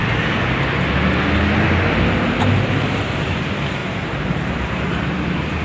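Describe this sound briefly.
Road traffic passing on a street: a steady rumble of tyres and engines that swells a couple of times as vehicles go by.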